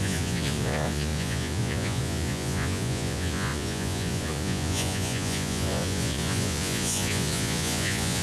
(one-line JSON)
{"title": "새만금 Saemangeum former tidal reedland", "date": "2022-05-01 12:00:00", "description": "새만금_Saemangeum former tidal reedland...this area is now behind the Saemangeum sea-wall and as such has undergone rapid ecological transformation...adjacent former reedland is now in agricultural use...the whole area is under development and transformation", "latitude": "35.80", "longitude": "126.66", "timezone": "Asia/Seoul"}